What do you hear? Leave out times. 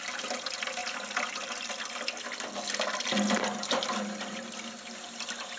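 Water running from the Olis pasta cooker's filling tap into its stainless steel tank.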